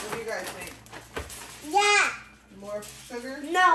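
Children's voices calling out, with short bursts without clear words about two seconds in and near the end. Under them, the crinkle and light knocks of a plastic zip-top bag of cereal and powdered sugar being handled.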